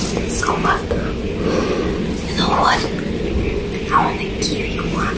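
A woman whispering softly close to the microphone in short breathy bits, with a few light rustles and ticks as rose stems and leaves are handled.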